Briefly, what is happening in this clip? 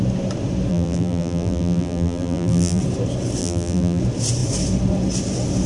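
Steady low hum of a jet airliner's cabin while it taxis after landing, its engines at idle.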